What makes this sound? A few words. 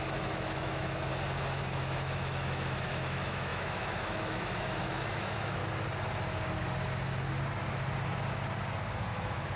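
excavator engine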